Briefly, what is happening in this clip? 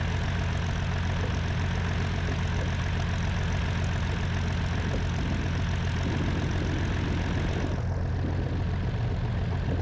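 Piston engine and propeller of a Fairchild PT-26 trainer running steadily at low power while taxiing.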